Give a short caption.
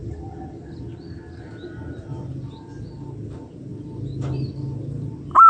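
Zebra dove (perkutut) calling.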